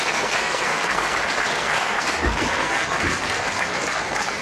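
Crowd applauding steadily, with a couple of low thumps about halfway through.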